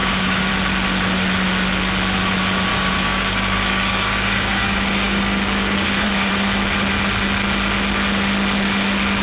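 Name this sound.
race car engine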